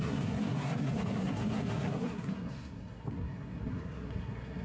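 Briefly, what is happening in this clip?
Wet garlic peeling machine running: a steady motor drone with garlic cloves rattling and churning against the spinning disc and bristle-lined drum.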